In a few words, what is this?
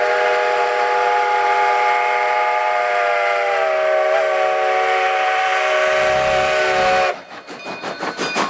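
steam locomotive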